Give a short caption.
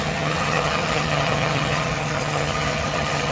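Engine of a rail track-laying work train running steadily as it moves slowly along the track, its low engine note shifting slightly in pitch now and then.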